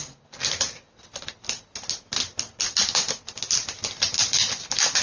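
Foil trading-card booster pack wrapper crinkling and crackling as it is worked open by hand: an uneven run of quick crackles and clicks.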